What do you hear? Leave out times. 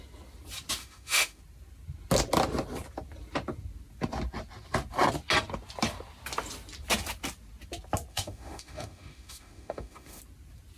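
Metal clamps handled and tightened onto a steel seat pan: irregular clicks, clanks and knocks, several ringing briefly like metal on metal, with two sharper clanks in the latter half.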